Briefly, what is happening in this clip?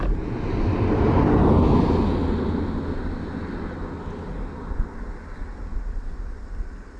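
A car driving past close by.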